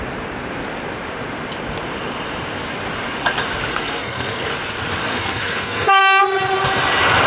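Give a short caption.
ED4M electric multiple unit approaching and passing close by.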